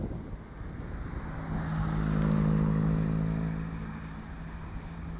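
A car overtakes close by, its engine hum swelling to a peak about two and a half seconds in and fading as it pulls away, over wind buffeting the microphone.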